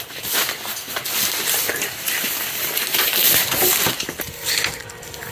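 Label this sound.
rustling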